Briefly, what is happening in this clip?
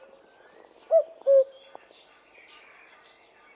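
Common cuckoo calling its two-note "cuck-oo".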